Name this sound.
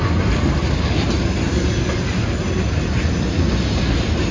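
train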